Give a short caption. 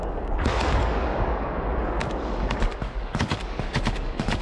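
Small-arms gunfire in a firefight: many sharp single shots and quick bursts at irregular spacing, over a continuous rushing noise.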